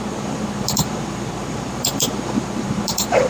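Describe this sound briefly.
Computer mouse buttons clicking as links are right-clicked and options picked from a context menu.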